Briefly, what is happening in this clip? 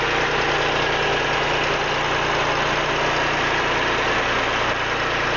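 John Deere farm tractor engine idling steadily.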